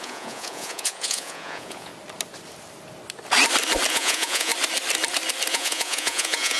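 Battery-powered toy foam-dart gatling blaster switching on about halfway through and running with a rapid, even mechanical clicking as its motor spins the barrels and feeds the dart belt. Before it starts there are only a few light plastic handling clicks.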